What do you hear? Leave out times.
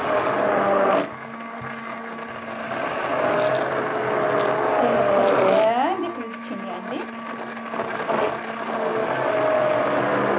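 Hand-held stick blender running in a plastic bowl, blending eggs with orange pieces and zest into a froth. Its loudness and pitch shift several times as it works through the mixture.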